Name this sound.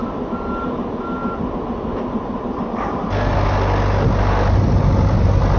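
reversing alarm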